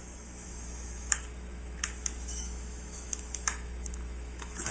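Small, irregular clicks and ticks from soldering a wire onto an LED strip's pads with a soldering gun, the tip and wire tapping and scraping on the strip, over a steady low hum.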